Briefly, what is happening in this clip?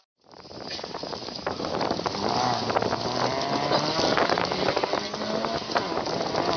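Rally car engines accelerating hard: the revs climb, drop at each gear change and climb again as each car pulls away.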